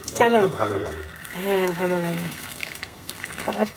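Boiled water poured from an aluminium pot into mugs, a faint trickle under a voice that speaks and holds a note in the first half.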